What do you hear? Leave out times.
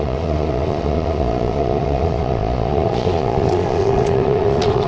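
Taichung Metro Green Line electric train running with a steady rumble.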